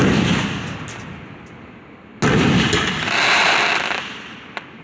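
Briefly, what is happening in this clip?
Aerial fireworks shells bursting.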